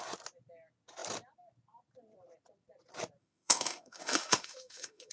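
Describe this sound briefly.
Foil trading-card pack wrappers being torn open and crinkled by hand. The tearing and rustling come in irregular bursts.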